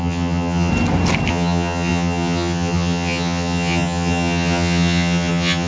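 Van engine idling close by, a steady low hum that gets a little louder in the second half, with a few light clicks over it.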